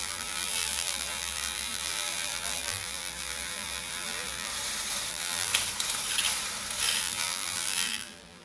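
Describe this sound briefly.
Vintage Nomura Hy-Que battery-operated monkey toy running: its motor and gear mechanism make a continuous harsh rasping with scattered clicks.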